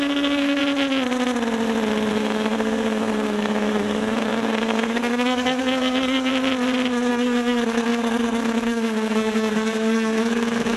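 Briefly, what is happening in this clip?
Brushless motors and propellers of a 250-size FPV quadcopter whining steadily, heard from the onboard GoPro Hero3, the pitch sliding up and down as the throttle changes.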